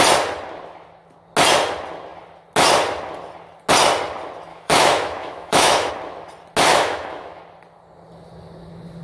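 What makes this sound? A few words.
pistol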